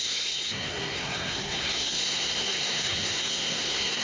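Chopped onions sizzling in a hot steel pot, a steady hiss.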